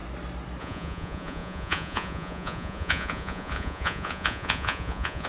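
Metal spoon clicking against a plastic bowl as beaten egg is stirred: a couple of light clicks about two seconds in, then a quick run of ticks until near the end.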